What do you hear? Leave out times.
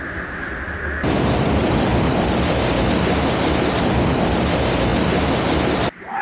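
Small waterfall rushing and splashing into a pool.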